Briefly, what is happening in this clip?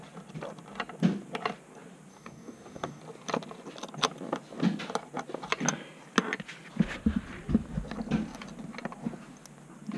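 Irregular small metallic clicks and taps with fabric rustling: bolts, washers and sleeves handled and fitted by hand under the car's carpet.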